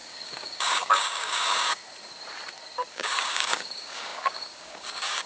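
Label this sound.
ghost box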